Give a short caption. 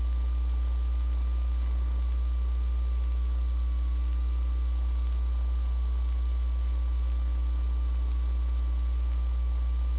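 Loud, steady electrical hum with a thin steady whine above it, the noise of the recording itself.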